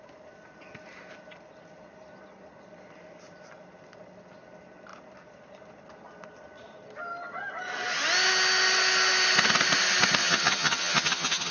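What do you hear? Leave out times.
Cordless drill driving a wood screw into the wooden handle and foot of a home-made soil tamper.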